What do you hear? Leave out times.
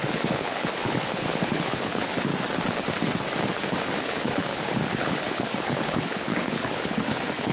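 Steady rain falling on an umbrella held overhead and on a wet, puddled road, with the close tick of drops hitting the umbrella.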